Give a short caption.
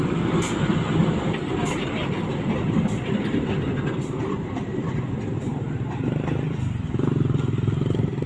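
SVI track-inspection locomotive sounding its horn in a long string of short toots as it approaches, some higher and thinner, some lower and fuller.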